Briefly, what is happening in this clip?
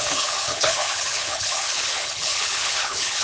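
Sauce and vegetables in a frying pan on a gas burner sizzling and bubbling hard as the liquid boils down.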